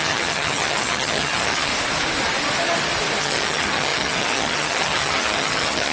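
Heavy rain falling in a rainstorm: a steady, even hiss.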